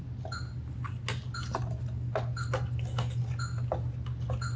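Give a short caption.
Irregular light clicks and taps of small plastic wire connectors and cables being handled and unplugged inside a syringe pump's open plastic housing, over a steady low hum.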